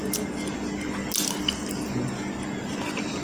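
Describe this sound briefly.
Close-miked mouth sounds.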